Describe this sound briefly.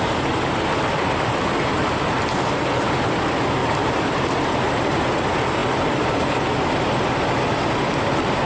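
Semi-truck diesel engine running as the tractor-trailer backs slowly into a parking space: a steady, even noise with a faint low hum underneath.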